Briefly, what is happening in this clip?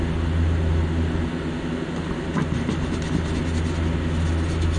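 Steady low machine hum.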